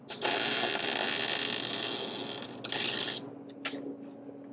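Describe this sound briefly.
MIG welding on steel engine mounts.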